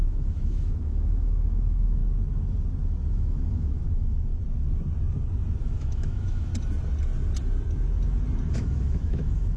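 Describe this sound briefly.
A car driving along a town street, heard from inside its cabin as a steady low road and engine rumble.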